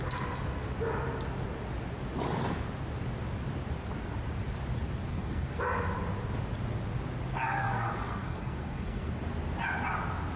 Chaumont-Gistoux, Belgique - Horses
In the center of Gistoux, horses are exhaust with the flies. Regularly, they chase these flies with noisy fblblblbl. In the background, the Gistoux bells ring four.
Chaumont-Gistoux, Belgium, 15 August 2016, 15:58